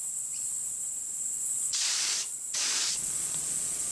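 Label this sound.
spray gun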